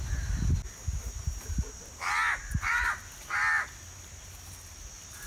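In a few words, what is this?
crow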